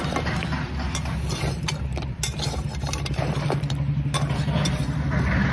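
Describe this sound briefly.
A steady low engine-like hum throughout, with scattered clicks and scrapes from a metal spatula turning pieces of multani mitti roasting in an iron kadhai.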